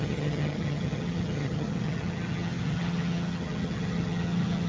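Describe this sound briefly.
Kubota rice combine harvester running as it cuts standing rice.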